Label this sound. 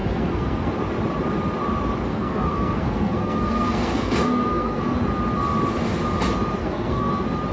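reversing alarm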